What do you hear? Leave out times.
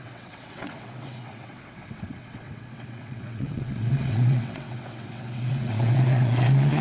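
Lifted Toyota Tacoma pickup's engine revving in repeated short surges, each rising and falling in pitch, as the truck crawls up over rocks under load.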